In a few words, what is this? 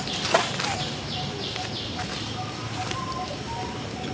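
outdoor ambience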